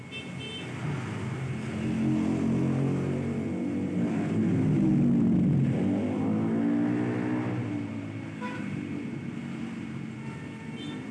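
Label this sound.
motor vehicle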